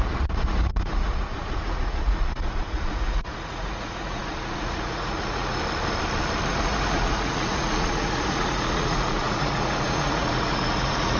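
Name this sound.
tractor engine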